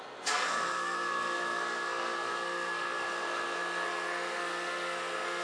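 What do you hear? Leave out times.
A steady machine hum with several held tones.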